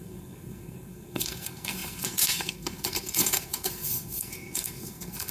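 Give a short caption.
Thin clear plastic card sleeve crinkling and crackling as a Pokémon card is slid into it and handled.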